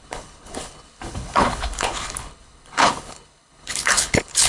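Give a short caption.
Hands opening a cardboard trading-card hobby box.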